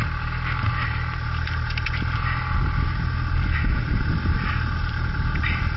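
Snowmobile engine running steadily at low speed, with a low rumble. A few light clicks come about one and a half seconds in.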